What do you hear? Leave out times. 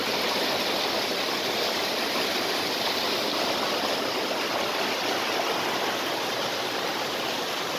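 Mountain stream rushing and splashing over rocks and a small waterfall: a steady, loud rush of water.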